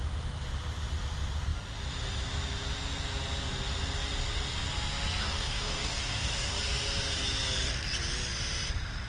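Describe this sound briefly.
Vivitar AeroView GPS quadcopter's motors and propellers whining as it comes down on automatic return-to-home.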